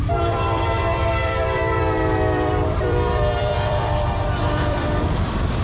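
Norfolk Southern diesel freight locomotive's air horn sounding two long blasts, the first starting just after the start and breaking about three seconds in, the second ending about five seconds in, the pitch sagging slightly. Under it the freight train rumbles past.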